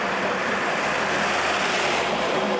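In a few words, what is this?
road traffic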